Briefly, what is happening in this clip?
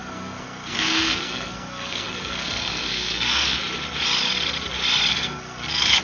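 About seven short, rough scrapes of metal against the drilled steel bracket.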